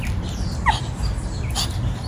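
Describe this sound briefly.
Small dogs' claws clicking on concrete as Shih Tzu puppies move about, with a few short high chirps over a steady low rumble.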